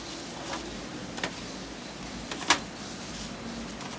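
A few small plastic clicks from hands working at the ink-cartridge carriage inside a Canon PIXMA MP287 printer, one much sharper click a little past halfway.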